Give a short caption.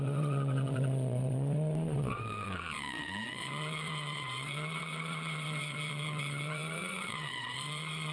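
Drift car engine held high in the revs, with the pitch repeatedly dipping and climbing as the throttle is worked.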